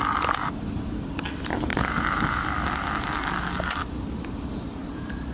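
Outdoor evening ambience: a faint hiss that comes and goes, scattered small clicks, and a high wavering chirr for about a second near the end.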